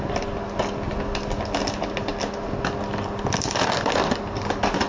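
Canada lynx sniffing and licking at close range: soft clicks and rustling, with a denser burst of crackling clicks about three and a half seconds in.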